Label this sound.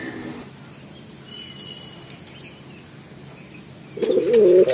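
pigeon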